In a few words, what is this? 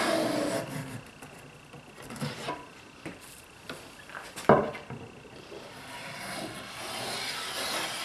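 router plane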